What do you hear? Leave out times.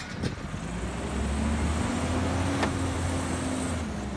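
Automated side-loader garbage truck working a curbside pickup: the diesel engine running steadily, the hydraulic arm whining up and down as it grabs a cart, and clanks and bangs as the cart is dumped into the hopper. Air brakes hiss as the truck stops and pulls away.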